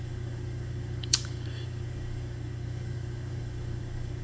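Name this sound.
click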